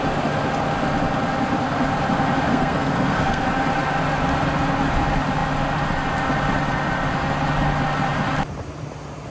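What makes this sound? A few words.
excavator engine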